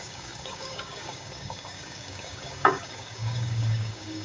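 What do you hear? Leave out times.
Wooden spoon stirring a mutton curry in a clay handi, scraping and knocking against the pot a few times.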